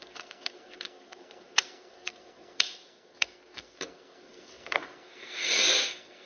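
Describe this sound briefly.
LEGO plastic pieces clicking and snapping as small wheels and tyres are pressed onto a brick-built tractor: scattered sharp clicks, irregularly spaced.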